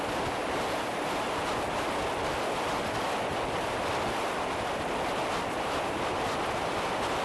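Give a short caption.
A motor scooter riding along at speed: a steady rush of wind over the microphone with the engine running underneath.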